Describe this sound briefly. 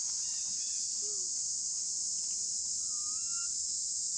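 Steady, loud, high-pitched drone of an insect chorus, such as cicadas, in dry forest.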